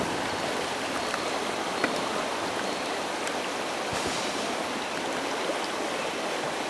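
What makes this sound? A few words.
stream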